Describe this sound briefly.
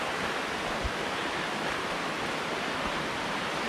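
Steady, even rushing of a small woodland stream.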